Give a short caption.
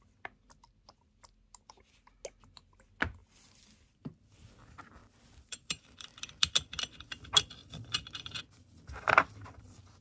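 Small metal tool parts clicking and clinking together as they are handled.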